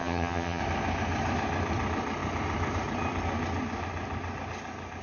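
A vehicle engine idling steadily with a low hum, fading out near the end.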